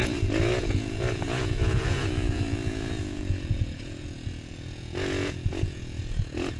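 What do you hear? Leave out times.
Honda CRF230 dirt bike's single-cylinder four-stroke engine being ridden hard, revving up and dropping back again and again as the throttle is worked. Short clattering knocks from the bike over rough ground run through it.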